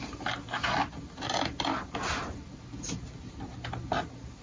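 Plastic pry tool scraping along the seam of an ASUS Vivobook 15's plastic bottom cover as it is pried off the chassis, in a series of short, faint scrapes and crackles, then a few light clicks.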